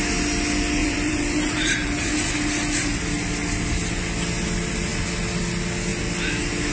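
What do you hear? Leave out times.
Heavy diesel engine running steadily, its pitch shifting slightly now and then as the revs change.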